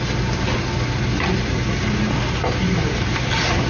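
Skin-on chicken drumsticks sizzling softly in a hot nonstick frying pan, with three short clicks of metal tongs against the pan as the pieces are moved.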